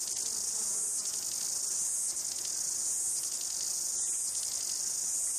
Hunua Ranges, New Zealand - Rosella & Cicadas
7 September 2008, ~10:00